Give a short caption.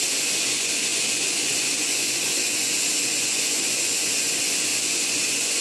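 Hot air rework station blowing a steady hiss over the circuit board as the replacement Xbox Series X power connector's solder joints are reflowed with fresh flux.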